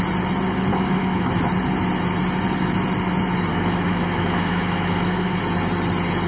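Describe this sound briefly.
Diesel engine of a backhoe loader running steadily while it digs and loads soil, with sharp metal clanks from the bucket and arms scattered through.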